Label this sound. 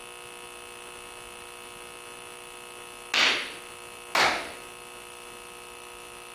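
clapping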